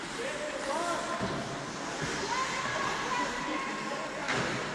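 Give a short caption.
Ice hockey play in an indoor rink: players and spectators shouting, with sticks and puck knocking and thudding against the ice and boards.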